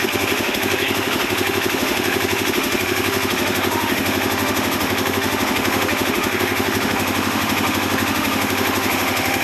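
Small stationary diesel engine running steadily with an even rhythm of firing strokes, belt-driving a generator.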